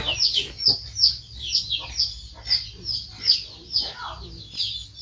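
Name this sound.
bird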